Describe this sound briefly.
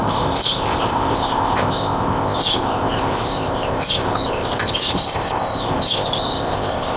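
Birds chirping, many short calls in quick succession, over a steady background noise.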